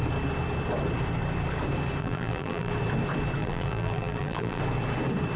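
Boat engine running steadily under way, an even drone with a thin high whine above it.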